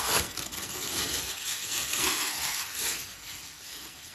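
Thin plastic food-prep glove crinkling as a gloved hand handles and arranges raw chicken drumsticks in a stainless steel pressure-cooker pot. The rustling fades out over the last second or so.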